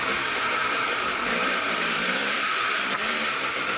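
Dirt bike engine running under load as it rides a trail, its pitch rising and falling again and again as the throttle opens and closes, with a loud hiss over it.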